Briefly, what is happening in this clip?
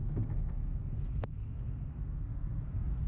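Car cabin noise while driving: a steady, loud low rumble of engine and tyres on the road, with a few faint clicks now and then.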